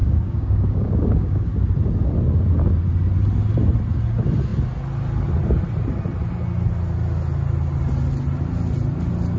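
Heavy diesel engines of grain trucks and a tractor running steadily, their note shifting about halfway through, with wind buffeting the microphone.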